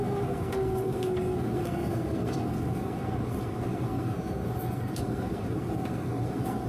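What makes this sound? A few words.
electric train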